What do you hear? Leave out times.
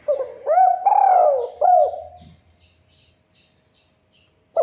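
Spotted dove cooing.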